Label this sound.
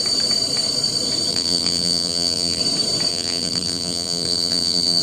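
insects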